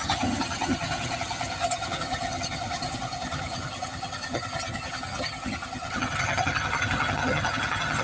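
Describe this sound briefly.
Single-cylinder diesel engine of a 25 HP two-wheel power tiller running under load as its rotary tiller churns dry soil, with a fast, steady knocking beat.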